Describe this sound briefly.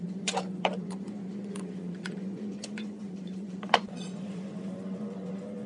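Metal spanner clicking against a bolt and fittings on a cast-iron engine block.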